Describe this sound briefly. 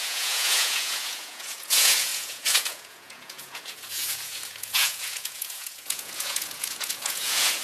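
A plastic-bristled broom sweeping dry leaves across paving stones in repeated scratchy strokes.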